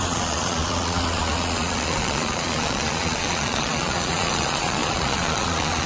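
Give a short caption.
Steady rush of a small waterfall and rocky creek, with an uneven low rumble on the microphone underneath.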